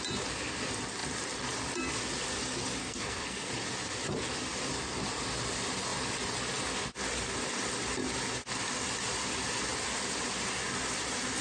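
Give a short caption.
Sliced eggplant sizzling in a hot pot as it is stir-fried in its sauce, with small scrapes and taps of a wooden spatula turning it. The sizzle breaks off for an instant a few times.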